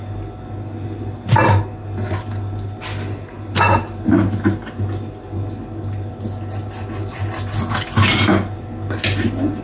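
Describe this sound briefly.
A handful of short, separate knocks and wet squishes as raw liver is cut on a plastic cutting board and pieces of offal are handled on a plate, over a low steady hum.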